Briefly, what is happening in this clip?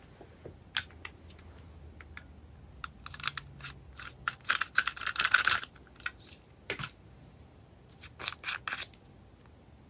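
Small plastic glitter cases being handled and tapped as glitter and sequins are shaken out into a tray: scattered light clicks, taps and short rustling bursts.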